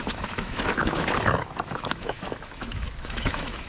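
Mountain bike riding down a rock garden of loose stones: tyres crunching and clattering over the rocks, with irregular knocks and rattles from the bike. The clatter is densest about half a second in.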